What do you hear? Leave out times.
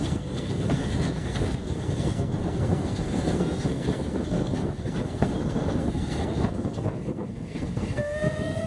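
Steam-hauled heritage passenger train running, with a steady rumble and the wheels clicking over the rail joints.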